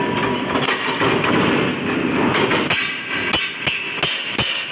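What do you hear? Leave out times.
Power press shearing a mild steel angle bar.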